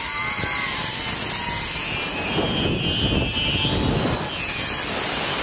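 Zip-line trolley pulleys running fast along the steel cable: a steady rushing whir with a faint wavering whine, mixed with wind rushing over the microphone from the speed of the ride.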